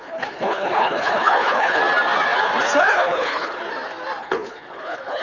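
Studio audience laughing, swelling up about half a second in and dying away after about four seconds, followed by a few short, sharp knocks near the end.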